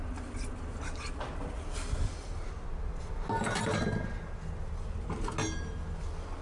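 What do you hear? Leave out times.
Stainless steel bowl and pot clinking a few times as raw chicken pieces are lifted out of the bowl and put into the pot of stock.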